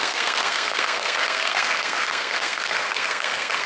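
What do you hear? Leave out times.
Audience applause, many hands clapping at once, slowly dying down.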